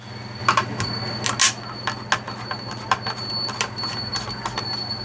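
Small clicks and taps of a circuit board and its plastic front panel being handled, scattered and irregular, the loudest about one and a half seconds in. Under them runs a steady, thin, high-pitched whine and a low electrical hum.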